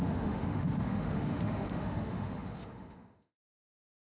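Steady low rumble of road and engine noise heard from inside a moving car, fading out about three seconds in to silence.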